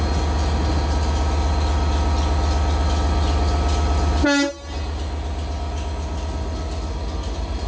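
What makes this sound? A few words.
diesel locomotive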